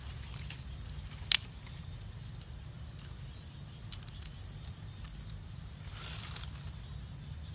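Dry palm fronds crackling and snapping as they are handled, with one sharp, loud snap a little under one and a half seconds in. A steady low rumble runs underneath.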